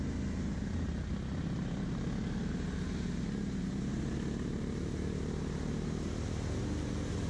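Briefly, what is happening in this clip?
Kawasaki KVF 750 Brute Force ATV's V-twin engine running under way on the trail, its note rising and falling with the throttle.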